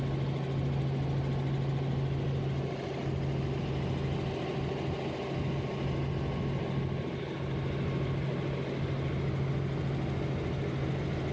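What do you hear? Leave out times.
Helicopter in cruise flight heard from inside the cabin: a loud, steady drone of rotor and engine with a strong low hum.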